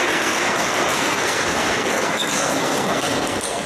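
Table tennis rally: the ball knocking back and forth off bats and table, over a steady background murmur of a large hall.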